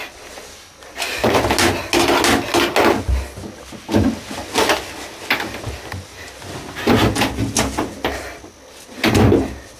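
Irregular clatter and knocks in a small tiled room: a quick run of them about a second in, then a few single knocks later on.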